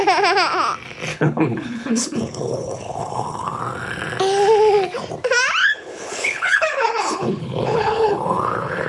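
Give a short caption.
Adults laughing while a baby giggles and squeals as he is played with.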